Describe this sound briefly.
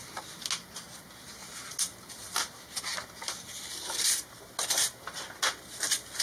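Paper rustling and sliding as hands handle an old comic book on sheets of paper, in short bursts with light taps and clicks between quieter stretches.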